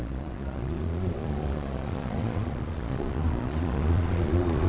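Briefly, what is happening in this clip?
A motor vehicle running in the street.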